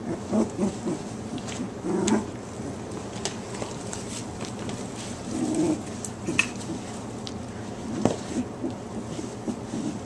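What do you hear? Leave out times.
A litter of border collie puppies making small vocal noises in short scattered runs.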